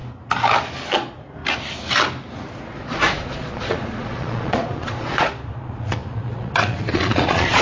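Mason's steel trowel scraping through wet cement mortar: scooping it from a bucket and off a hand-held board and spreading it onto a bare patch of wall to re-render it. The trowel makes short, irregular scraping strokes, a dozen or so, a few louder ones near the start and near the end.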